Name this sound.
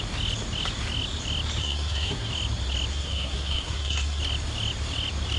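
cricket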